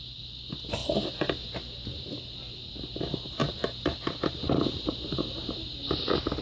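Small plastic Littlest Pet Shop toy figures and accessories being handled and set down on a tabletop: scattered light clicks and taps, with one louder knock about four and a half seconds in.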